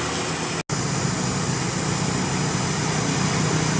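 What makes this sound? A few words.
ambient noise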